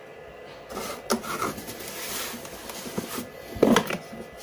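Hard black plastic feed-trough hangers and covers being handled in a cardboard box: about a second in, a rustling, scraping stretch with light clicks as the pieces rub against each other and the cardboard, then a short, louder clatter of plastic knocks near the end.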